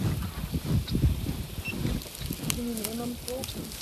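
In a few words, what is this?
bison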